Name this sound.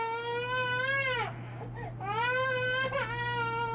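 baby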